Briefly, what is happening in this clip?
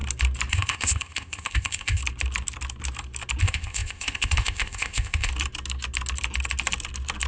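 Computer keyboard typing.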